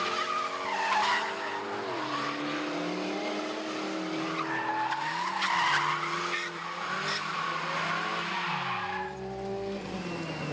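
KTM X-Bow's turbocharged four-cylinder engine revving up and down as the car spins a burnout, its rear tyres squealing in a wavering howl. The engine pitch swings several times and drops away sharply near the end.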